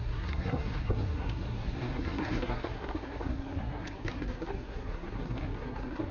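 Wind rumbling on the microphone over a Transition Sentinel 29er mountain bike rolling down a dirt trail: tyre noise on the dirt with scattered clicks and rattles from the bike over bumps.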